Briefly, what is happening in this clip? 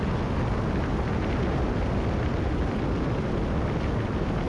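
Car driving.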